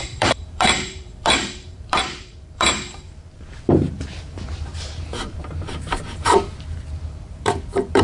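Wooden mallet striking a bench chisel to chop an angled wedge mortise in a cypress tenon: six sharp knocks about two-thirds of a second apart, then one more blow. After that, quieter scraping and paring as the chisel is pushed by hand through the wood.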